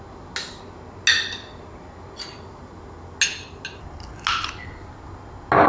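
Kitchen handling sounds from opening a glass jar of coconut oil: a series of light clicks and small clinks, a few with a brief ring. About five and a half seconds in comes a louder knock and short scrape of a metal spoon against a glass mixing bowl as solid coconut oil is scooped in.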